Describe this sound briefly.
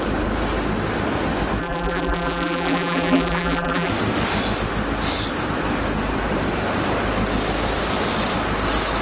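Sport-fishing boat underway: a steady engine drone mixed with the rush of water from the wake.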